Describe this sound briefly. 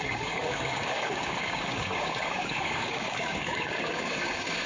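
Scuba breathing heard underwater.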